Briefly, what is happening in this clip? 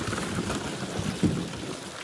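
Small chunks of brash ice knocking and scraping against the hulls of a sail-rigged kayak trimaran as it pushes through, a dense run of knocks over a low rumble.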